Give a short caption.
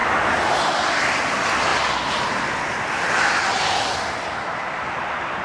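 Jet engines of a Boeing 787-9 on the runway, heard from a distance as a steady rush of noise.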